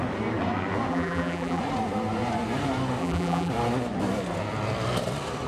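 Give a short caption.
Sidecar motocross outfits' engines revving hard as they race over a dirt track, several engines at once, their pitch rising and falling with the throttle.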